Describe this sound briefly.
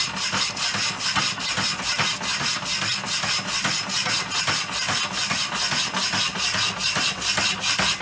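Rapidor vintage power hacksaw sawing through steel plate: the blade rasps back and forth in the cut in a steady, even rhythm, with a steady low hum underneath.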